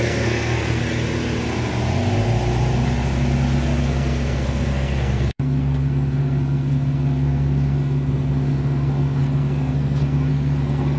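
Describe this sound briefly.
Diesel engines of a light dump truck and a bus pulling up a steep, rough gravel climb, running hard under load.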